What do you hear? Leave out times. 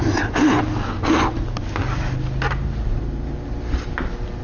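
Scattered light clicks, taps and rubbing of a laptop being handled and its power cord being plugged in, over a low steady hum.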